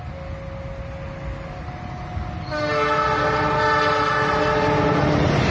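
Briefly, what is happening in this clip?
A level-crossing warning alarm sounds its alternating two-tone signal.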